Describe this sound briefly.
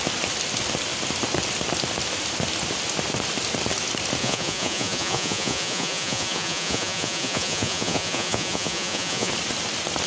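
Heavy, steady rain drumming on an umbrella overhead and falling into standing floodwater, thick with close individual drop hits.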